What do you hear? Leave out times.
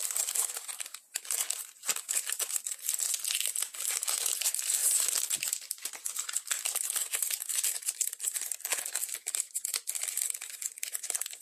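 Clear plastic packaging crinkling as hands handle and unwrap stationery items in their cellophane sleeves.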